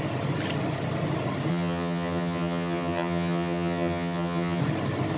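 Steady hum of a running kitchen appliance over a simmering soup pot, with a few faint light knocks as dried bean curd sticks go into the pot and are pushed down with chopsticks.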